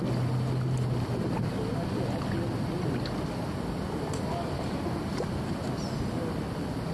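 Water splashing and gurgling around an inflatable paddle board being paddled along a calm river, with small scattered splashes. A low steady hum fades out about one and a half seconds in, and a brief louder splash comes near the end.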